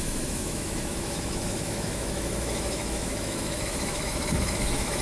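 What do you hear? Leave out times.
A low, steady engine-like rumble.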